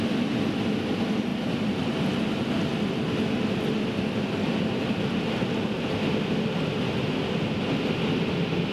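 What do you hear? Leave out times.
Automatic gantry car wash machinery running with a steady drone, heard from inside the car through the closed windows.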